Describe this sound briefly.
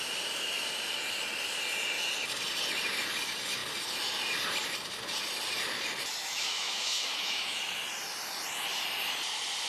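Brazing torch flame hissing steadily against a copper tee joint as it is heated and brazing rod is fed in for a full-penetration braze joint. The hiss changes character abruptly a few times.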